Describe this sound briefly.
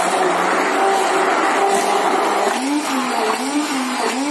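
Hand-held immersion blender running in a plastic jug, blending a thick banana and oat smoothie mixture.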